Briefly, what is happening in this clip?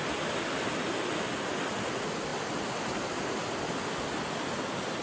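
Mountain creek rushing over rocks: a steady, even white-water noise that does not change.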